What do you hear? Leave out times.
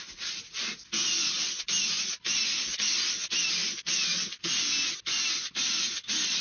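Cordless drill driving wood screws through a plywood panel in a run of short bursts with brief pauses, the motor whine rising and falling with the trigger.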